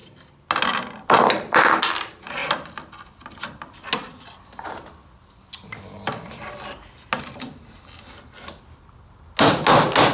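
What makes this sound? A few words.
hammer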